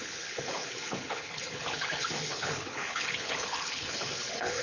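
Water running from a bathroom tap into a sink, with scattered small clicks and clinks of toiletries being handled on the vanity and a sharp knock about four and a half seconds in.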